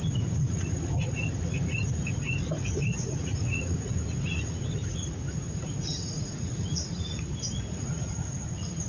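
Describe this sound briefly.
Steady high-pitched drone of insects.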